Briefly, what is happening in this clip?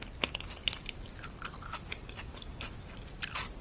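Close-miked chewing of cheese-sauce-covered fries with browned onions: irregular short sharp mouth clicks and smacks throughout.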